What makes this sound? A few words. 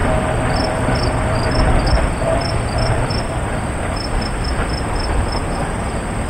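insect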